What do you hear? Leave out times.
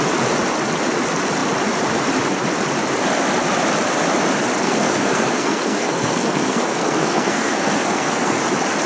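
Shallow river riffle: water rushing and splashing over stones in a steady, even rush with no break.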